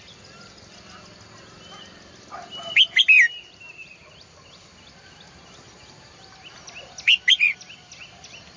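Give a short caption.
Red-whiskered bulbul in a cage calling over and over.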